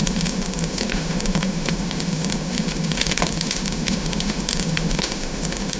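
Wood fire of twigs and sticks crackling in a kamado's firebox: irregular sharp pops and snaps, the strongest about three seconds in, over a faint steady hum.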